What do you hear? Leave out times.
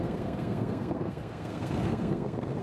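Steady rushing noise of an open cable car running along its cable high over a canyon, with wind buffeting the microphone.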